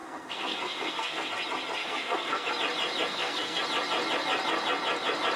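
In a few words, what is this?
metal cutter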